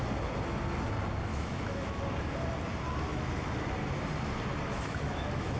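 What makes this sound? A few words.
bus engine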